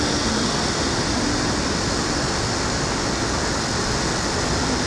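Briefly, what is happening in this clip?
Steady city ambience: a continuous wash of distant traffic noise with no distinct events.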